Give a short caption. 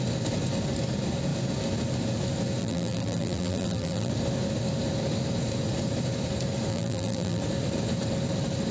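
Engine noise inside the cabin of an Airbus A320 at takeoff thrust during the initial climb. It is a loud, steady, deep rumble with a steady whining tone above it.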